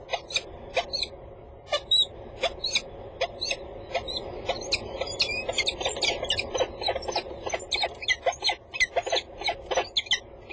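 Peregrine falcons giving a rapid series of short, sharp squealing calls, several a second, during a prey handover between the male and female at the nest. The calls sit over a steady background hum.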